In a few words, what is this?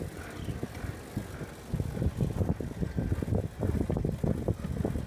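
wind noise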